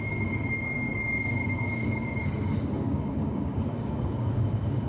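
A CAF Urbos tram approaching on street track, its wheels giving a steady high squeal that fades out about two and a half seconds in. The low running rumble grows louder as the tram draws near.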